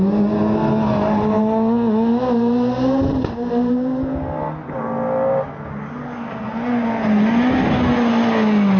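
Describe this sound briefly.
Rally cars at racing speed, one after another, each engine revving high up through the gears and dropping in pitch as it brakes for the corners before accelerating away.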